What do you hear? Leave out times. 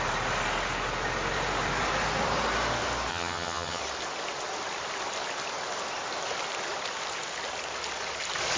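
Water rushing steadily over a low weir in a concrete canal.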